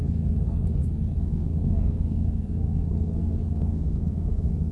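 Steady low background hum with no distinct events: room tone.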